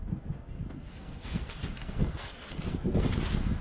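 Wind buffeting the microphone: a loud, uneven rumble that gusts stronger in the second half.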